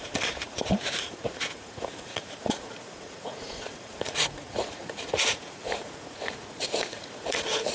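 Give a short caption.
Footsteps crunching and scuffing on a dry dirt and straw trail: faint, irregular steps and scrapes, with a few sharper crunches.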